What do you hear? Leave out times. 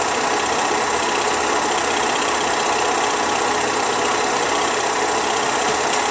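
Home-movie film projector running with a steady mechanical whir and clatter.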